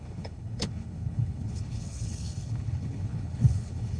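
Low rumble of a car moving slowly in traffic, heard from inside the cabin, with a short click about a second in and a single thump near the end.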